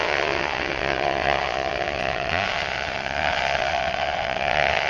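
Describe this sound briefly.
Homelite two-stroke gas chainsaw with a 16-inch bar cutting tree limbs.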